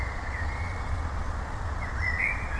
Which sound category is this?
Soundscapes > Nature